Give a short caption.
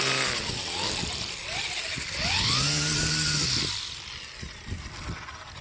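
Hart 40V brushless battery string trimmer running with a steady high whine while cutting grass along a curb.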